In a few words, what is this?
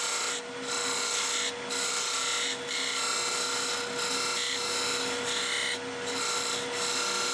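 wood lathe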